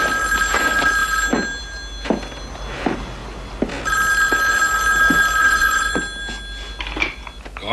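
Telephone bell ringing twice, each ring lasting about two seconds with a pause of about two and a half seconds between. A few soft knocks fall between and after the rings.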